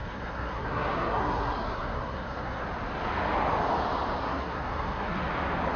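Double-stack intermodal freight train rolling past: a steady rush and rumble of steel wheels on rail that swells and fades about every two to three seconds. A low steady hum joins in near the end.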